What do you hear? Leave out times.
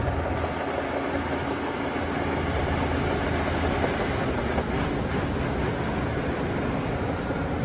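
Diesel engine of heavy earthmoving machinery running steadily, with a strong low hum.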